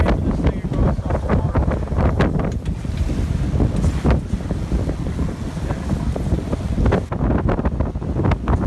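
Wind buffeting the microphone in irregular gusts over the steady low rumble of a boat running at speed, with twin V8 outboard motors pushing it and the wake churning behind.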